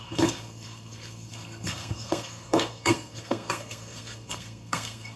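A fork clinking and scraping against a stainless-steel mixing bowl as salmon cake mixture is stirred: irregular clinks and knocks, the loudest about two and a half seconds in.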